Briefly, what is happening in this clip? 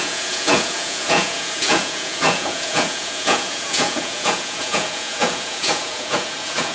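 Steam locomotive (GWR Hall class 4-6-0 Swithland Hall) moving off with steam hissing.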